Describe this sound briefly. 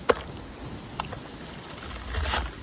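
Cat eating wet cat food from a bowl.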